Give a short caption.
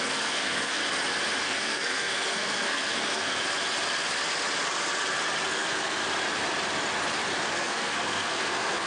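John Deere 5320 tractor's four-cylinder diesel running steadily under load, together with the PTO-driven John Deere 270 disc mower cutting grass, heard from the driver's seat.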